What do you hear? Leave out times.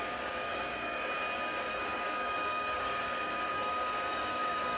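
Craft heat gun blowing steadily, a rush of air with a steady high whine, as it melts embossing powder for heat embossing.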